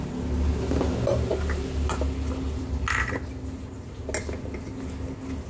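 A few sharp clicks and knocks of hard plastic as an opened LED bulb and a plastic lamp holder are handled and fitted together, the loudest a ringing clack about three seconds in.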